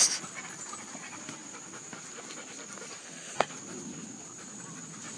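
Dog panting, with a short burst of hiss at the start and a single sharp click about three and a half seconds in.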